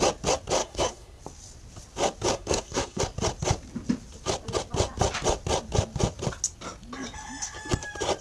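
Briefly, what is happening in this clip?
Fresh coconut meat being grated by hand on a coconut grater.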